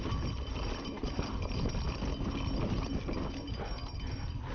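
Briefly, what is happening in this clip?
Mountain bike ridden down a dirt singletrack, heard from a camera on the bike: tyres rolling and crunching over dirt, with the bike rattling and knocking over bumps and a steady low rumble.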